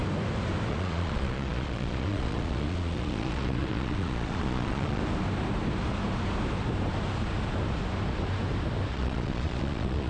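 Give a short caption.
Fishing boat's engine running steadily under way with a low hum, over the rush of the churning wake and some wind on the microphone.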